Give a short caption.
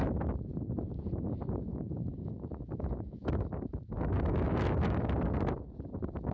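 Wind buffeting the microphone in strong, uneven gusts, with the footsteps of someone walking.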